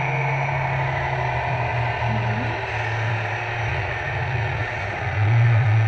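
Radio-controlled model trucks running on an indoor track: a steady low engine-like drone that gets louder about five seconds in, as a truck passes close.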